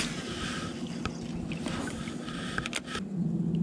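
Handling noise of an angler moving in a fishing kayak: rustling, then one sharp click about three seconds in. A steady low hum follows the click.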